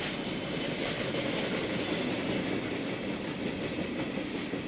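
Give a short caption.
Container wagons of a freight train rolling past, a steady noise of steel wheels running on the rails.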